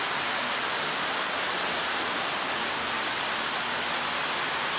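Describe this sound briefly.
Lionel O-gauge toy trains running on three-rail track: a steady rushing noise of wheels and motors on the rails, with a faint low hum coming and going.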